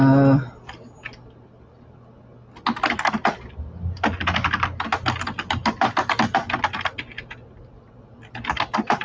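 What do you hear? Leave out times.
Typing on a computer keyboard: quick flurries of key clicks, with pauses between them.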